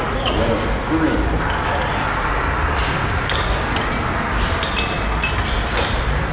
Vereinigtes Königreich, Brighton - Brighton, pier, game tent
Inside a tent construction with several different coin game machines. The sound of game machines - fun for money.
international city scapes - topographic field recordings and social ambiences